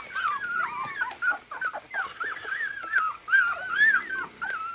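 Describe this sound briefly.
A litter of 24-day-old puppies whimpering and squealing: many short cries that rise and fall, overlapping one another, with a few sharp clicks among them.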